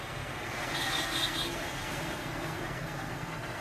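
Steady low background rumble, with a faint click near the start and a faint high tone about a second in.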